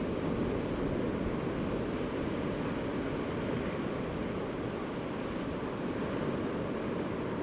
興昌村, Donghe Township - At the seaside
At the seaside, Sound of the waves, Very hot weather
Zoom H2n MS+ XY